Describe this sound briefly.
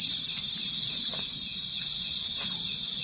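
A dense chorus of night insects trilling steadily in a high, rapid pulse.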